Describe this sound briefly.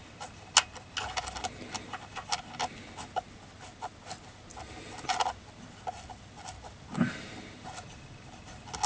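Irregular small clicks and taps of terminal nuts and washers being fitted and run down by hand onto the brass studs of a single-phase motor's terminal block.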